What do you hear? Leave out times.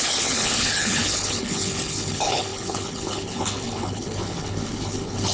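Coconut milk.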